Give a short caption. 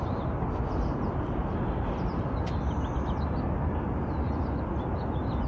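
Small birds chirping repeatedly in short high calls over a steady outdoor rush.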